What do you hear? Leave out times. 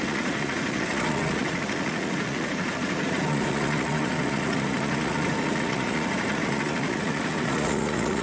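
Milling machine running an end mill at about 1600 RPM, roughing a recess out of a metal block with a steady cutting drone.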